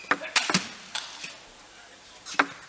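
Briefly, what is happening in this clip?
Table tennis ball clicking in a few scattered, irregular taps.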